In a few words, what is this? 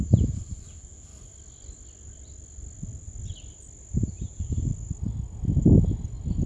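wind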